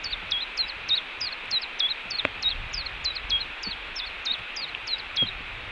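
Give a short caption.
A small bird singing.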